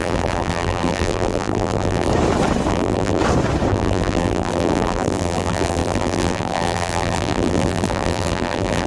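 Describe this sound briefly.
Shatabdi Express passenger train running at speed, heard from beside the coach: a steady rushing rumble of wheels on the rails with a clickety-clack of the wheels over the track.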